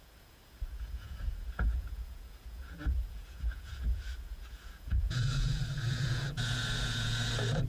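Wooden knocks and handling thumps as a pine shelf unit is positioned, then a cordless drill runs in two bursts: a long one of about three seconds with a brief break, and a shorter, quieter one near the end.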